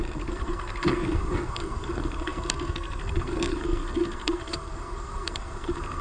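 Wind on the microphone: a steady low rumble with gusty swells. A faint, rapid high buzzing starts and stops several times over it.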